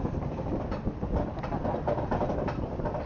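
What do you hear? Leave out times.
Mine-train roller coaster climbing its lift hill: a steady rumble with continual clacking and clicking from the chain lift and ratchet under the train.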